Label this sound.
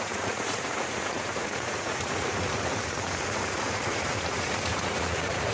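rain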